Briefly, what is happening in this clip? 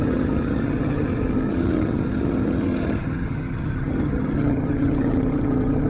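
Honda CRF250L's single-cylinder four-stroke engine running while riding.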